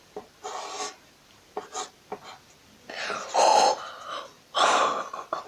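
Several short breathy giggles and gasps from boys, the loudest about three and a half seconds in.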